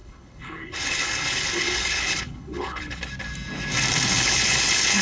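Tiny coreless DC motor of a 3D-printed 5 mm bow thruster whining through its brass pinion and plastic gear, speed varied with a joystick through a motor driver. It starts about a second in, drops out briefly near the middle, then runs louder from about four seconds.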